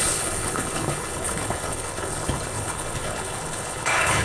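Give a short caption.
Sambar base simmering in a pan with a faint, steady bubbling sizzle.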